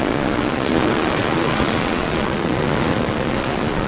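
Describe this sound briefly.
Ocean surf breaking and washing against a rocky shore, a steady rush of water with no single wave standing out.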